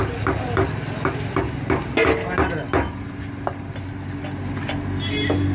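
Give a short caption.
A butcher's heavy cleaver chopping mutton (goat meat) on a wooden log block.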